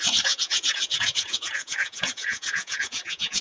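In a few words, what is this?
scissors sharpening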